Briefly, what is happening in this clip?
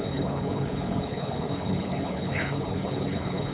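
AMFEC industrial blender's twin mixing agitators running in jog.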